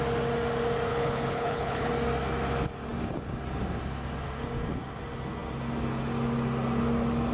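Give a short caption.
Bobcat S650 skid steer's Kubota V3307 3.3-litre four-cylinder turbo diesel running steadily, its note shifting a few times.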